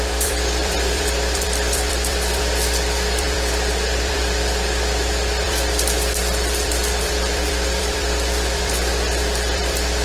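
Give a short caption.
Steady electrical hum with hiss, a constant room tone.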